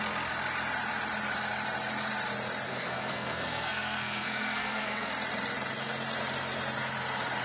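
Milwaukee M18 Fuel Sawzall cordless reciprocating saw with a carbide-toothed Torch blade cutting through thick black steel pipe. The saw runs steadily under load, with the blade cutting through the metal.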